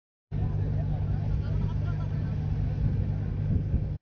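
A motor running close to the microphone: a loud, steady low hum with rumble, cutting in abruptly about half a second in.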